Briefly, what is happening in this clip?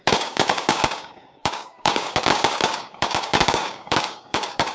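Strings of firecrackers going off in rapid runs of sharp bangs, broken now and then by short pauses.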